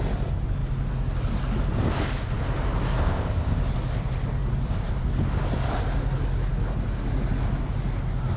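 Wind buffeting the microphone over the steady low drone of a small motorboat under way, with water rushing past the hull; the water noise swells twice, about two and five and a half seconds in.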